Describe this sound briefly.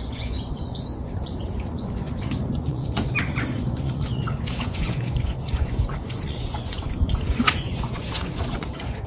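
Outdoor ambience: small birds chirping now and then over a low steady rumble, with a few faint clicks.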